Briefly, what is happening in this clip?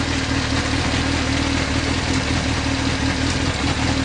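Kawasaki ZX-6R four-cylinder engine idling steadily through a MIVV GP slip-on silencer.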